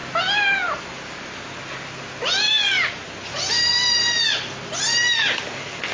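Young feral kitten meowing four times, high-pitched calls that each rise and fall, the third the longest. A few light clicks follow near the end.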